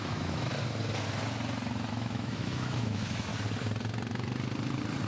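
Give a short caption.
Several ATV (quad bike) engines running on a dirt trail, their pitch rising and falling as the riders throttle up and ease off.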